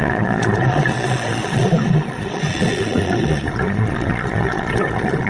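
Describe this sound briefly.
Underwater recording of a scuba diver breathing through a regulator.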